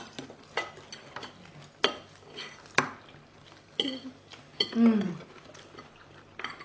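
Forks and spoons clinking and scraping on dinner plates: a string of sharp, irregular clinks and taps. About four and a half seconds in comes the loudest moment, a short 'mm' from a voice that falls in pitch.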